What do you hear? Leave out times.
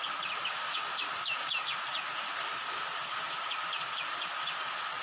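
White-eye (pleci) giving rapid runs of short, high chirps, a lure call used to set other white-eyes singing, over a steady hiss of rain.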